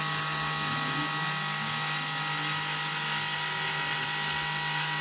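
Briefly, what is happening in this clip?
Tormach PCNC 1100 CNC mill cutting a metal part under flood coolant during a roughing pass: a steady hiss of coolant spray over the steady whine of the spindle and cutter.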